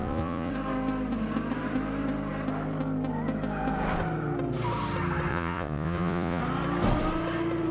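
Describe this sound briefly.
Sports car engine revving up and falling back again and again as the car is driven hard and slid, with tyres skidding on dirt and gravel.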